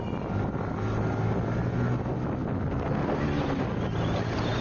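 Yamaha R15 V3's single-cylinder engine running steadily while riding, with heavy wind buffeting on the microphone.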